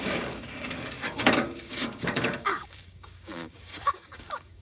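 Wooden trap door being hauled open: rough scraping and rubbing of wood on wood and dry leaves, thinning to scattered knocks and rustles about two and a half seconds in.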